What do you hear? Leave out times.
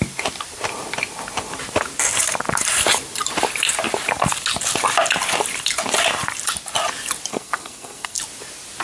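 A person chewing and biting dragon fruit close to the microphone: an irregular run of short, sharp mouth clicks and bites.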